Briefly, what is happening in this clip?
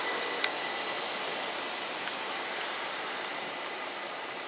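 Northern Rail Class 333 electric multiple unit moving slowly along the platform, with a steady high-pitched whine over a running noise and a few faint clicks; the level eases down slowly.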